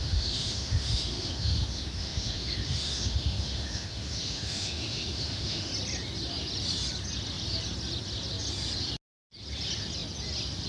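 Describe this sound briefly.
Many small birds chirping together in a dense, steady chorus over a low background rumble.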